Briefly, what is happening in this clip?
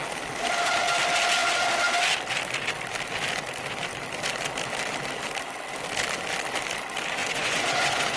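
Wind and tyre noise from a bicycle coasting fast down a sealed road, with a crackly rattle. Four short high squeals cut in.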